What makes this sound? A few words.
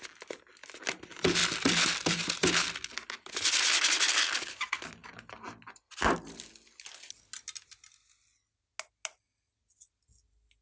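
balloon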